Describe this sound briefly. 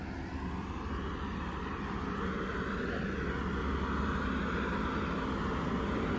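Heavy construction vehicle's engine running as it drives along the site road, growing steadily louder as it approaches and passes close by.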